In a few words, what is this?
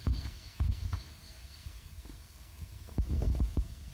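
handling noise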